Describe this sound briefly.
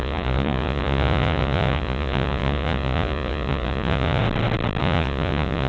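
Small race car's engine running loud and steady at speed, picked up by a camera mounted on the car's body.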